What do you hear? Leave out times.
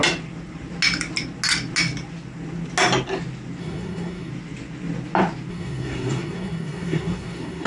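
Hand grating on a metal box grater.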